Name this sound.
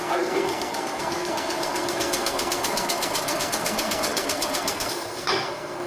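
bakery machine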